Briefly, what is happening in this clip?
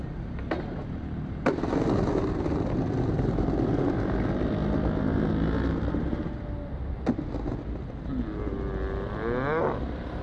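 Skateboard wheels rolling over a tiled paving surface with a steady rumble that rises and falls in pitch with speed, broken by four sharp clacks of the board.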